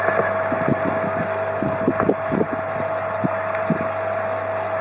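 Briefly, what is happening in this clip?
Electric garden shredder running with a steady motor whine.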